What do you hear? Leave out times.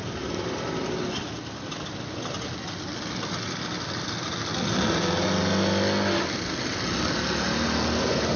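Speedboat outboard motors running at low speed as the boats manoeuvre.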